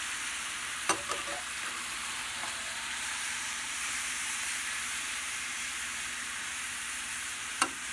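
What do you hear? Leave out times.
Chicken pieces sizzling steadily in oil in a stainless steel pan, with a few sharp clinks of a slotted metal spatula against the pan as the pieces are stirred and turned.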